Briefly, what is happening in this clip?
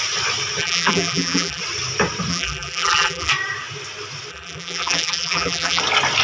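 Tomato masala sizzling in a nonstick kadai while a wooden spatula stirs and knocks against the pan, several sharp knocks throughout.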